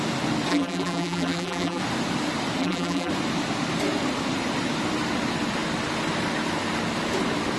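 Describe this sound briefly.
Steady mechanical noise of a corn-ring snack extrusion line running, with its dryer, conveyors and rotating flavoring drum all going at once. It is an even, unbroken hum and rush with no distinct knocks or changes.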